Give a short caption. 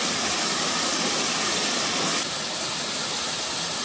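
Small mountain-stream waterfall cascading over boulders into a pool: a steady, loud rush of falling water.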